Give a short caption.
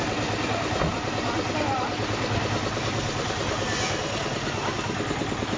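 A vehicle engine running steadily in a busy street, under the chatter of voices nearby.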